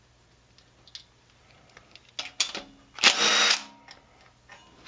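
Cordless impact driver spinning briefly, about three seconds in, backing an oil pan bolt out of an LS engine block. A few light metallic clicks of socket and bolt come before it.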